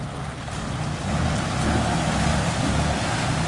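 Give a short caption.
4x4 engine running under load as the vehicle drives through mud and water.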